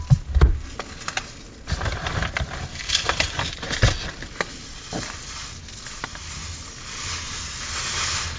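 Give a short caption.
Plastic piping bags crinkling and rustling as they are squeezed out into a glass bowl of slime ingredients, with scattered small clicks and a few soft low thumps.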